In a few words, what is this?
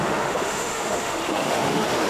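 ocean waves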